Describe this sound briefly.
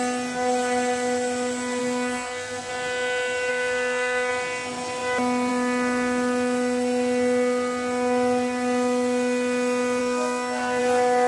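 CNC router spindle whining steadily as its bit cuts grooves into a wooden door panel.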